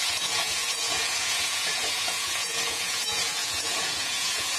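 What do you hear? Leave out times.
Cubes of boiled potato frying in hot mustard oil in a kadhai, a steady sizzle, while a spatula stirs them round the pan.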